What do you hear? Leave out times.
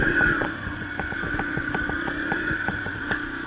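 Yamaha TT-R125's four-stroke single-cylinder engine running at a fairly steady pitch while riding, with frequent knocks and clatter from the bike going over bumps.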